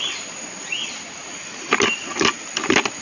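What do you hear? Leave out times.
Steady high-pitched insect drone in the open air.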